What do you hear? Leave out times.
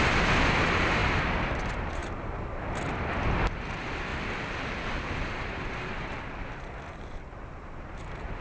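Loud, steady rushing of air over the microphone of a camcorder carried aloft on a flying model aircraft.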